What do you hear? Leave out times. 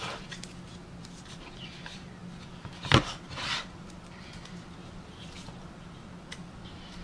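A plastic stencil rustling as it is handled and smoothed down by hand onto a small wooden box frame.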